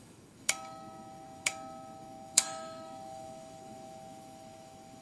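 A bronze church bell cast by Schilling of Apolda, struck three times about a second apart, the third strike the loudest. Each strike leaves the bell ringing, its tones fading slowly.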